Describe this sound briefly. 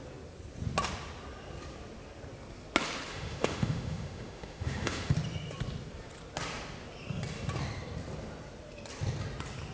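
Badminton rally.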